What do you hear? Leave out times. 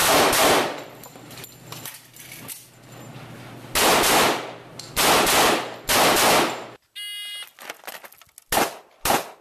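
STI single-stack 1911-style pistol fired in rapid pairs and strings of shots, each shot echoing heavily indoors.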